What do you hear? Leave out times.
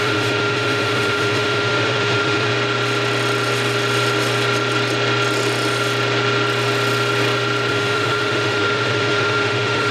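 Small wood lathe running with a steady hum while a small hand-held lathe tool cuts the spinning wooden wheel blank, rounding its corner.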